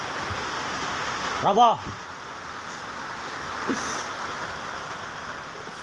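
Steady rushing of floodwater recorded on a phone, with a person's voice calling out briefly about two seconds in.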